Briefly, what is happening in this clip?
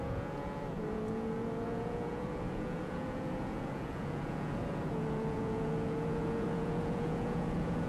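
SEAT León Cupra 280's turbocharged 2.0-litre four-cylinder engine, heard from inside the cabin on a fast track lap.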